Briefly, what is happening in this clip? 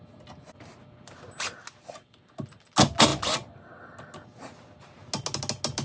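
Wrench ratcheting on the bolts that hold an electric motor to a drill press as they are undone.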